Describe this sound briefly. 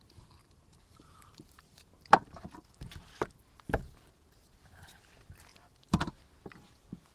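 Scattered knocks and soft taps on a wooden chopping board as a raw chicken leg is scored with a knife, turned over and set down. About half a dozen sharp knocks are spread out.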